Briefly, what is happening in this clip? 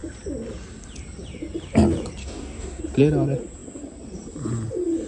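Domestic pigeons cooing.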